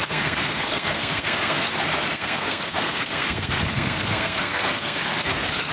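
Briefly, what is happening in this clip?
Heavy rain mixed with hail pouring down steadily: a dense hiss of rain with many sharp ticks of hailstones striking surfaces throughout.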